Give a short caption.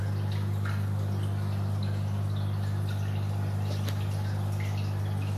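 Aquarium filter running: a steady low hum with water trickling and dripping into the tank as a patter of small irregular drips.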